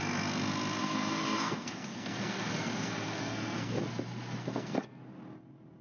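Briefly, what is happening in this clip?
Tricycle's motorcycle engine running while riding in its sidecar through traffic.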